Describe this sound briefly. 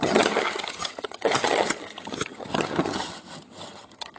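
Short-handled shovel chopping and scraping at hard, stony ground, with irregular strikes and loose rock and dirt clattering down.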